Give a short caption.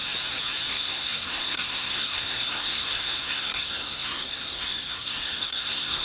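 Fuel pump running steadily, drawing fuel back out of the RC helicopter's tank through the clunk line; the clunk line is working.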